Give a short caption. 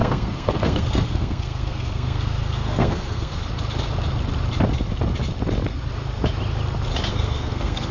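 Vehicle driving along a rough laterite dirt track: a steady low engine drone with frequent clatters and knocks from the bumpy surface.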